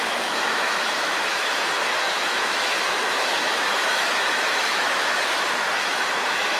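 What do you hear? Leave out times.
Steel hopper cars of a long freight train rolling past close by: a loud, steady noise of wheels running on the rails.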